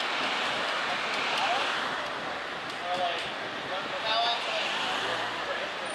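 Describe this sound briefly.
Steady city street and traffic noise heard while riding a bicycle, with faint, indistinct chatter from other riders now and then.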